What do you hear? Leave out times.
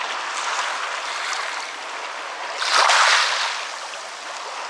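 Small ocean waves breaking and washing up a beach.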